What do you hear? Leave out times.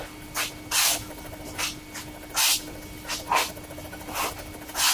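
Fountain pen nib scratching across paper in quick hatching strokes.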